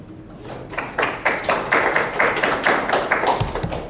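A small group applauding: clapping starts about a second in, then fades out near the end, with a low thump just before it stops.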